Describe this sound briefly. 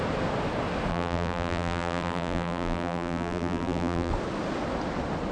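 Small waves breaking and washing over sand and rocks in a steady rush, with wind buffeting the microphone.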